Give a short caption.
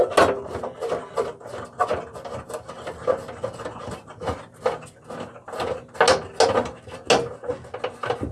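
Plastic front wheel cover of a Craftsman 10-inch direct-drive bandsaw being worked loose and lifted off: a string of small plastic clicks and knocks.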